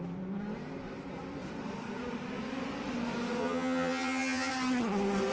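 BMW M3 DTM race car's 4.0-litre V8 at full throttle, its pitch climbing steadily as it accelerates down the straight, then dropping sharply at an upshift about four and a half seconds in. It gets louder toward the end as the car approaches.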